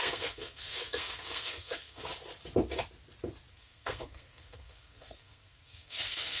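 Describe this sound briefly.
Plastic shopping bags rustling and crinkling in irregular bursts while goods and clothes are handled and packed into cardboard boxes, with a few soft knocks.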